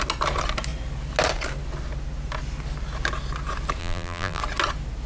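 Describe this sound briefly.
A handful of separate clicks and knocks of hard plastic being handled as a pen-style wood-burning iron and its tips are set into a plastic storage case.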